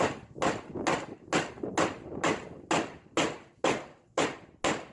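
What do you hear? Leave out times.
Claw hammer driving roofing nails through steel siding trim.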